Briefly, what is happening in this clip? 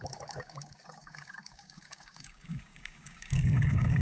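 Scuba regulator exhalations.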